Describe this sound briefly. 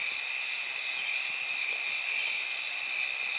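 Steady night chorus of insects: a continuous shrill chirring held at two or three pitches. A few faint crackles come from a small wood campfire.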